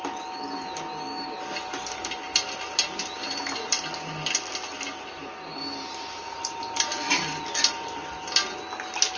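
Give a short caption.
Water couplant trickling and dripping around an ultrasonic corrosion scanner's probe on a steel pipe, with scattered sharp clicks as the scanner is moved and a faint steady two-note hum under it all.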